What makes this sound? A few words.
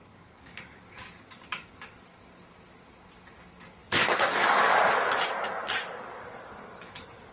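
rifle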